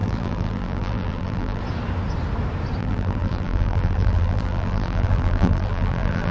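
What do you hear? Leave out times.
Downtown street traffic: a steady low rumble with several cars passing one after another, each swelling and fading.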